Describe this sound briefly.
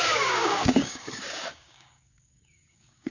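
A small motor runs with its speed rising and falling.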